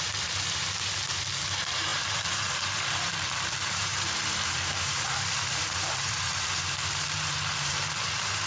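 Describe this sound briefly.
Cassava leaves frying in hot oil and bumbu genep spice paste in a wok: a steady sizzling hiss with scattered small pops.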